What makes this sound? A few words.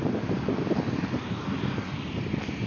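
jet airliner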